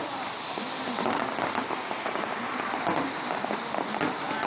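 Fireworks display: aerial shells bursting in a rapid, irregular string of sharp bangs over a continuous crackling hiss.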